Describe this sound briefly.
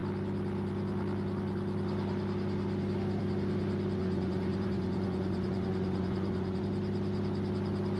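Robinson R44 Raven II helicopter running steadily on the ground, its Lycoming IO-540 six-cylinder engine idling with the main rotor turning slowly before take-off. It is an even drone with several low steady tones, unchanging in pitch and level.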